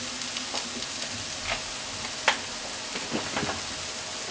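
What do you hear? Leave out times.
Shiitake, enoki and negi stir-frying in a hot frying pan: a steady sizzle, broken by sharp knocks of the stirring utensil against the pan.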